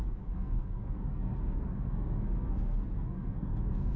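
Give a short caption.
Steady low road and tyre rumble inside the cabin of a Tesla electric car driving along city streets.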